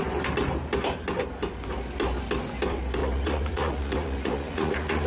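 Irregular sharp taps or knocks, several a second, over a steady low hum.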